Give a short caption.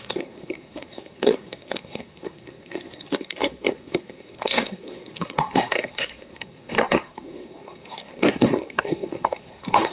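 Pressed Turkestan edible clay tiles being snapped, bitten and chewed close to the microphone.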